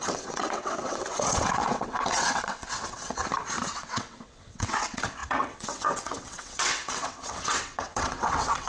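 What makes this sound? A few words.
packaging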